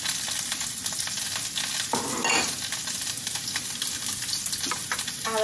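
Sliced onion sizzling in hot oil in a wok, a steady crackle, with one louder clatter about two seconds in.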